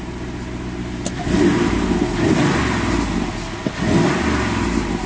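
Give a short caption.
Dodge Dakota V8 with a Flowmaster exhaust and K&N intake, just started and running at idle, heard from inside the cab.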